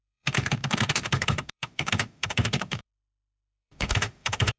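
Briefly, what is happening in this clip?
Computer keyboard typing: several quick runs of rapid keystrokes broken by short pauses, as on-screen text is typed out.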